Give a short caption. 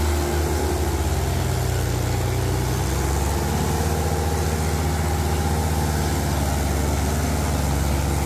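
Diesel tractor engines running loud and steady under the load of a tractor pulling contest, the engine note shifting up and down a few times.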